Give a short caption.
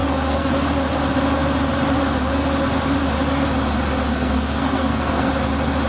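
Diesel engine of a JCB tracked hydraulic excavator running steadily under load as the arm digs and dumps soil.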